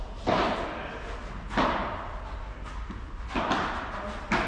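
Padel rally: the ball struck by padel rackets and bouncing, four sharp pops a second or so apart, each with a short echo.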